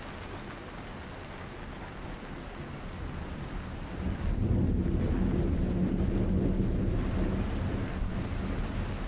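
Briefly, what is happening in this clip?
Steady heavy rain with thunder.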